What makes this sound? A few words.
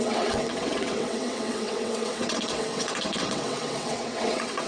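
phone housing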